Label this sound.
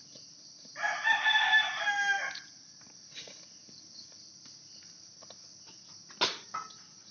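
rooster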